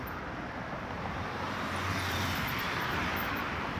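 Road traffic on a city avenue, with a vehicle passing close: tyre and engine noise swells about two seconds in and eases off near the end.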